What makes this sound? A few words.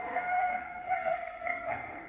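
dog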